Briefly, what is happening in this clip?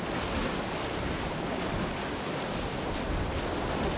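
Whitewater rapids rushing and splashing around an inflatable kayak, a steady, unbroken noise of churning river water.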